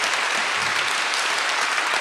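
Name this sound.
applause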